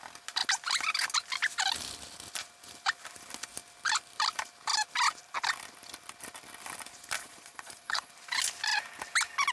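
Scattered short squeaks and light clicks from handling a Roland TR-606 drum machine. The squeaks come mostly in the first couple of seconds, as a swab rubs on the circuit board, with sparser squeaks and clicks later as the plastic top case is fitted back over the board.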